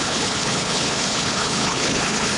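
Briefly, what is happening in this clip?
Small OHV gas engine running steadily, belt-driving the new full-chisel chain of a homemade chainsaw mill as it rips through a poplar log.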